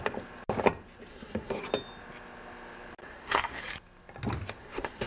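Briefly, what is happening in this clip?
Metal parts inside an opened small-engine block being handled and pulled out by hand.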